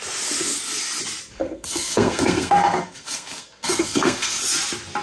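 Cardboard box and packing being rubbed and handled while a car stereo head unit is unboxed. Two clusters of scraping and knocking come about two seconds in and again about four seconds in.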